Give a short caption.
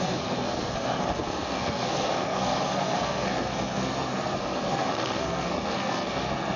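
Bell 407GX helicopter running on the ground with its rotors turning, with a steady turbine whine and rotor noise from its single Rolls-Royce 250-C47B turboshaft engine.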